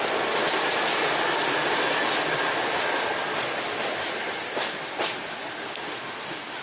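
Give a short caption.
Passenger coaches rolling past close by, steel wheels running on the rails with a steady, loud rolling noise.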